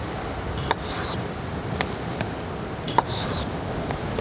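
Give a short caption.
Small kitchen knife cutting cherry tomatoes on a wooden cutting board.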